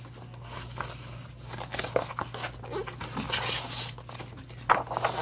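Rustling and crinkling handling noise, with scattered light clicks and scrapes as things are moved about, over a steady low hum.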